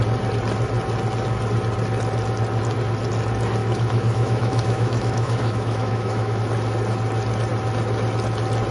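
Coconut milk simmering and bubbling in a wok with shrimp and fern leaves, stirred with a silicone spatula, over a steady low hum from the electric cooktop.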